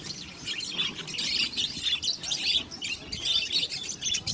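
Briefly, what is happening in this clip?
A flock of caged budgerigars chirping and chattering at once, a dense, unbroken twitter of many overlapping high calls.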